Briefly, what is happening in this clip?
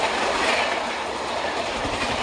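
Superfast express train's passenger coaches running through a station at speed without stopping: a steady rush of wheel and air noise, with wheels clicking over rail joints.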